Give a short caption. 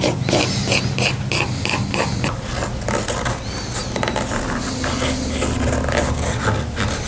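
Pencil scratching on a walnut board.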